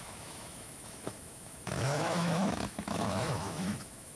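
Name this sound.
zipper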